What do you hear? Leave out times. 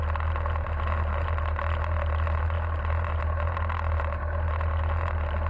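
Motorcycle engine idling steadily, heard from a camera mounted on the bike.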